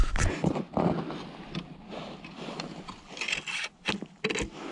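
Close scraping and rustling of jacket fabric, with several sharp knocks, as a hand handles the chest-mounted camera. The knocks are loudest in the first half-second.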